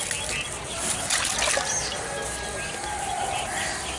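Outdoor pond-side background with a steady low hum and faint bird calls, broken by a quick cluster of sharp knocks or slaps about a second in.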